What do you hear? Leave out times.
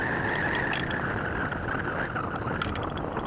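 Steady wind rush and airframe noise on a camera mounted on a human-powered aircraft during its run down the runway.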